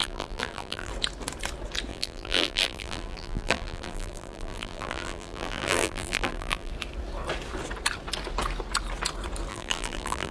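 Boiled crayfish shells cracking and crackling as they are peeled by hand, with biting and chewing and a longer slurp about five and a half seconds in as the crayfish is put to the mouth.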